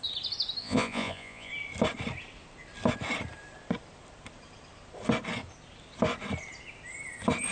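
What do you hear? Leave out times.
Knife chopping on a wooden cutting board.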